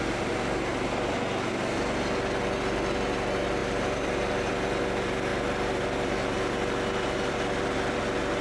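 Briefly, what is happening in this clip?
A McCulloch walk-behind petrol lawnmower's small Tecumseh-carburetted engine runs steadily with its new primer bulb and air filter fitted.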